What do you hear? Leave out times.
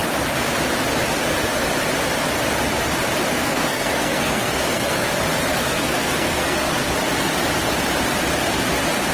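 Heavy tropical downpour pouring onto corrugated metal roofs: a loud, steady, dense hiss of rain with no letup.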